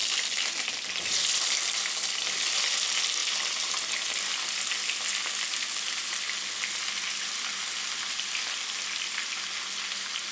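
Cut green tomatoes hitting hot coconut oil in a nonstick pan and sizzling. A fresh burst of sizzle comes as more pieces go in about a second in. The sizzle then settles into a steady hiss with small crackles that slowly fades.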